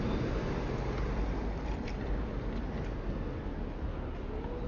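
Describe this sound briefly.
Road traffic running close by.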